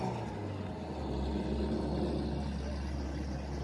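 Ferrari engine as the car pulls away slowly, with a short blip of revs at the start settling into a steady low rumble.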